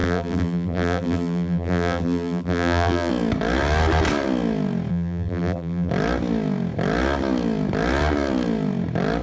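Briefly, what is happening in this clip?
2023 Kawasaki Versys 650's parallel-twin engine, breathing through an aftermarket full exhaust system, revved over and over while standing.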